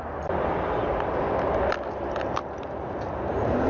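A few sharp plastic clicks and light rattles as a metal travel bug tag on a ball chain is put into a clear plastic geocache container. A steady rushing background swells twice underneath.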